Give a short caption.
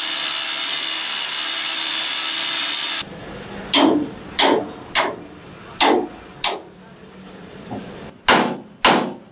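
Angle grinder grinding the steel body of a straw reaper, a steady high-pitched whine with grinding noise.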